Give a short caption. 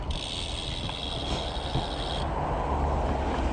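Roadside wind rumble on the microphone and passing road traffic, with a few light mechanical clicks from a road bike being handled after its wheel was refitted.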